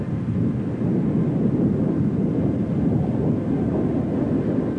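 Deutsche Reichsbahn passenger coaches rolling past, their wheels on the rails giving a steady low rumble.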